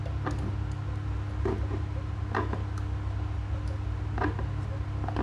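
Light plastic clicks and taps as a plastic disc is twisted round and round on a rubber band stretched across a plastic jar lid, winding it up, over a steady low hum.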